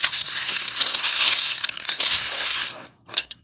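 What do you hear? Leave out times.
Live freshwater snails being stirred by hand in a steel bowl of water, their shells clattering and grinding against one another and the bowl.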